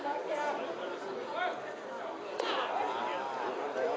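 A single sharp crack of a metal baseball bat hitting a pitched ball about two and a half seconds in, over spectators chattering in the stands.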